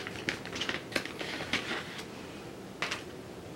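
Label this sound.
plastic bag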